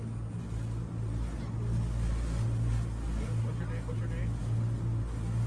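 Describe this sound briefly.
Amphibious duck tour boat's engine running steadily under way on the water, a constant low drone, with passengers' voices faintly in the background.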